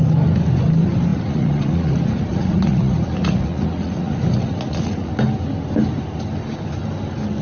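Metal hand whisk stirring milk into flour and cocoa powder in a glass bowl, making a soft wet squishing as the batter forms. About five and five and a half seconds in, two sharp clicks ring out, the loudest sounds, as the whisk knocks against the glass.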